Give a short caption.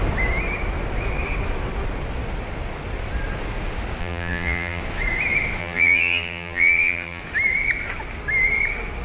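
Young eagle calling.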